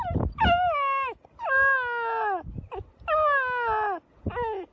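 Newfoundland puppy howling: three long howls, each sliding down in pitch as it ends, then a short fourth one near the end. It is a distress howl from a puppy separated from its littermate and wanting its lunch.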